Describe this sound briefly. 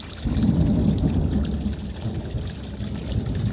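Water running in to rinse sliced coconut, washing out the cloudy starch.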